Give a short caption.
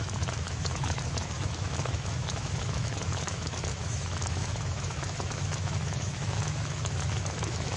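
Steady rain falling: an even hiss with many small drop hits.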